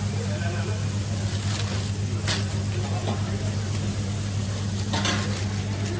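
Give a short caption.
Tantuni meat frying in oil on a wide shallow pan, a steady sizzle with scattered sharp clicks of metal utensils against the pan. A steady low hum runs underneath.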